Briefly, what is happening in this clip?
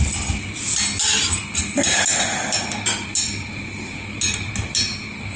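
Metal log burner fan being handled and screwed back together: irregular small metallic clicks, taps and scrapes of a screwdriver against screws and the fan's metal body and blades.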